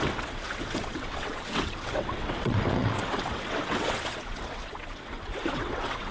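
Water splashing and lapping around a plastic sit-on-top kayak as it is paddled, with one sharp knock about two and a half seconds in.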